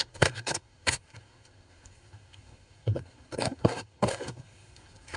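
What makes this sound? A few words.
cookware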